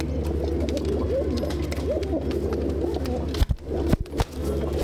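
Many Andhra high-flying pigeons cooing together in a loft, over a steady low hum. A few sharp knocks between about three and a half and four and a half seconds in, and one more near the end, are the loudest sounds.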